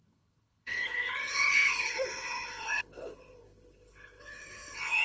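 Cats yowling in a standoff, a sign of aggression: one long wavering yowl, a short pause, then a second, louder yowl starting near the end.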